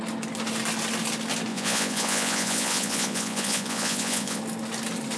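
Plastic bag of frozen mixed vegetables crinkling as the frozen pieces are shaken out into a rice cooker's steamer basket: dense crackling and rustling throughout.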